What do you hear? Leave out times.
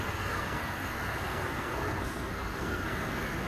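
Steady hiss of steam venting from a standing Hogwarts Express replica steam locomotive, over a constant low rumble.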